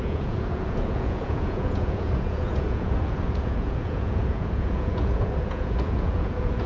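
Escalator running while being ridden down: a steady low rumble with faint light clicks over it.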